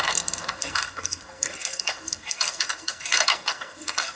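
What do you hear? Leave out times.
Victorinox Swiss Army knife blades and tools being opened and closed by hand: rapid metallic clicks, snaps and rattles of the spring-loaded tools.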